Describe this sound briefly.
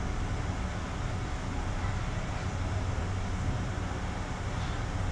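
Steady low running noise inside a cable-hauled Cabletren people-mover car as it travels along its elevated guideway.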